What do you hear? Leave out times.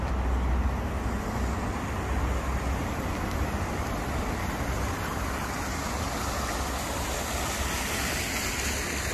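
Outdoor street ambience.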